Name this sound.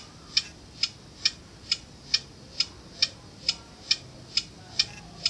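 turn signal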